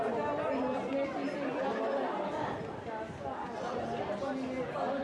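Several people talking at once close to the microphone: overlapping, unintelligible chatter of sideline spectators.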